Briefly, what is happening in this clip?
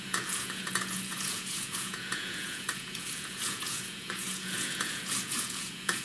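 Whitefish roe rubbed by hand through a mesh screen into a steel bowl: a faint wet squishing with many small clicks as the eggs are pushed through and stripped from their membrane.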